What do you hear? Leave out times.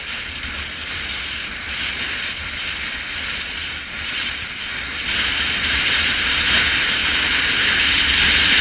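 Motorcycle riding along a road, heard from the bike: steady engine and rushing wind and road noise.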